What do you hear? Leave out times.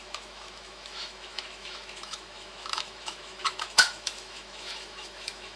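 Metal filter-box cover being fitted back onto a Galanz microwave magnetron by hand: scattered light metallic clicks and taps.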